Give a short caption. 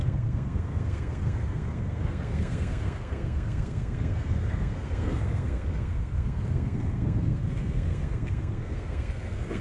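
Wind buffeting a chest-mounted GoPro Hero 7 Black's microphone while cycling, a steady low rumble with a fainter hiss above it.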